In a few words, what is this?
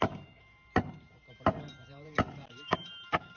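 hammering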